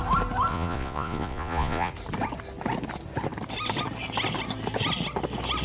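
Animal calls: a fast series of short pitched yelps, several a second, with higher chattering calls joining about three and a half seconds in.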